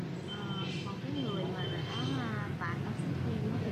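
Steady low rumble of street traffic under soft, quiet speech.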